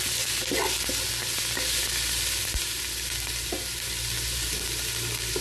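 Chopped onions and cumin seeds sizzling in hot oil in a nonstick pan, a steady sizzle with scattered small pops and crackles. A wooden spatula stirs through them at first, and there is one sharper click about two and a half seconds in.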